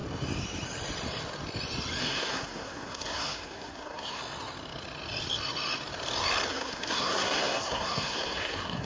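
Redcat Blackout XTE electric RC truck, geared with a 20-tooth pinion and running on a 3S battery, driving across grass. Its motor and drivetrain whine swells and fades several times with the throttle.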